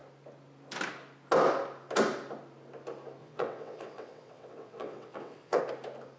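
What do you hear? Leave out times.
Screwdriver turning a fastener on a car's roof-lock mechanism.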